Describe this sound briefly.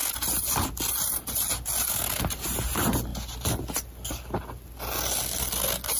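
Scissors cutting through a folded paper pattern.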